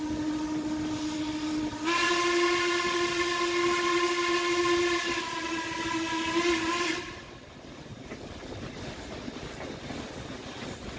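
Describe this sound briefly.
Steam whistle of Baldwin 2-6-6-2 articulated locomotive 1309 blowing for a grade crossing.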